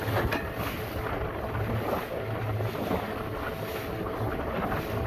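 Wind buffeting the microphone over a small Suzuki outboard motor running steadily, pushing a 12-foot aluminium boat through choppy water, with waves splashing against the hull.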